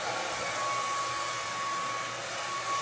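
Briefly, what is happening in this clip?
Scattered clicks, knocks and rustling of handling.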